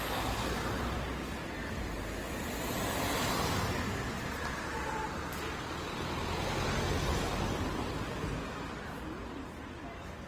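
Street traffic: cars driving past close by, their engine and tyre noise swelling and fading, loudest about four seconds in and again about seven seconds in.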